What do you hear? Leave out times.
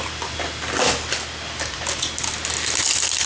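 Cardboard trading card box being opened and a foil card pack torn open and its wrapper crinkled.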